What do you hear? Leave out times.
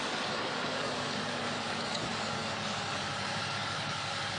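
A few clicks and knocks.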